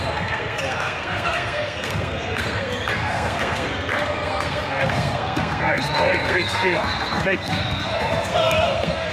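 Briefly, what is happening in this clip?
A basketball bouncing repeatedly on a gym floor during play, under voices calling out around the court, with the echo of a large hall.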